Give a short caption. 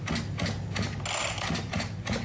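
Kawasaki TGX23 two-stroke brush cutter being pull-started: rapid ratcheting clicks from the recoil starter through several short pulls.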